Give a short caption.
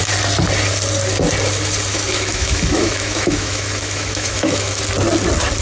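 Beaten egg with scallion pieces sizzling steadily as it fries in a nonstick pan.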